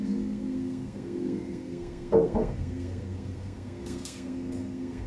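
A steady low hum with a short knock or clatter about two seconds in, the loudest sound here, then a few faint brief scrapes about four seconds in.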